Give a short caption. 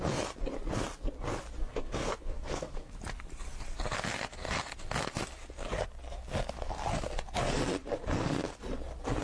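Close-up crunching of a person biting and chewing a block of ice coated in matcha powder: a dense run of sharp crunches and crackles with no pause.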